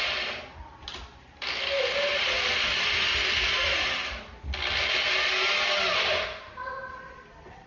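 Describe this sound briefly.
Corded electric drill boring knob holes through a cabinet door: three long runs of the motor early on.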